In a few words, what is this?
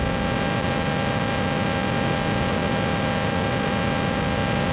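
electrical hum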